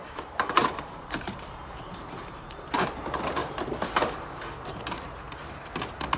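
Scattered light clicks and plastic rattles of blister-packed die-cast toy cars being handled on store display pegs, several sharp taps a second or so apart.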